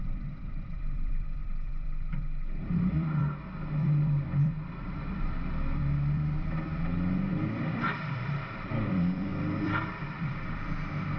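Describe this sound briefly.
R56 Mini Cooper S 1.6-litre turbocharged four-cylinder engine pulling through the gears, its revs rising and falling several times. Short puffs of turbo blow-off valve flutter come at some of the shifts.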